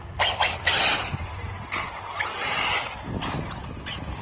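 Small electric 1/18-scale RC buggies driving, a rushing noise with two loud bursts about half a second and a second in.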